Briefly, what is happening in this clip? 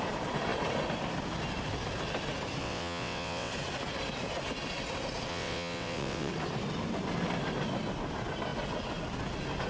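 Cars of a CSX mixed freight train (boxcars, covered hoppers, tank cars) passing close by, their steel wheels rolling over the rails in a loud, steady noise throughout.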